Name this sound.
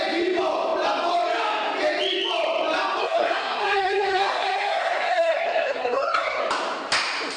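group chant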